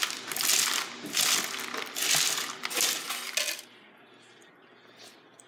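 Froot Loops rattling out of a turn-knob cereal dispenser into a paper bowl in about five quick gushes, one with each turn of the knob. The pouring stops about three and a half seconds in, leaving faint room tone.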